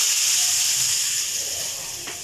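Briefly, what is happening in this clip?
A hot tadka of asafoetida (hing) with green and red chillies sizzles as it is poured from a small tempering pan onto sarson ka saag.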